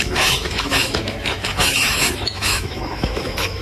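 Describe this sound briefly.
Close-miked chewing of stir-fried vegetables: irregular crisp crunches and wet mouth clicks.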